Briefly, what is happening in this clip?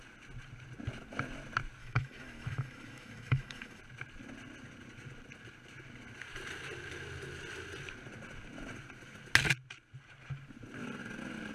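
KTM 300 two-stroke dirt bike engine running as the bike is ridden over a muddy, rocky trail, heard through a bike-mounted camera.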